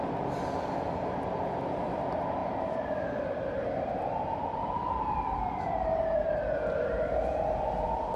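A siren wailing, its pitch rising and falling slowly, coming in about three and a half seconds in over a steady background rumble.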